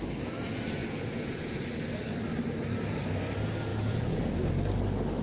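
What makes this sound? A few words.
vehicle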